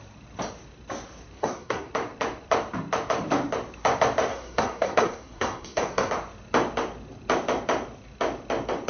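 Chalk tapping and scratching on a blackboard as words and a formula are written: a quick, uneven run of short clicks and scrapes, several a second.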